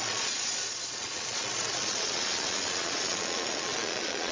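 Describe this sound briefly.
BNSF diesel freight locomotives' multi-chime air horns sounding four separate blasts.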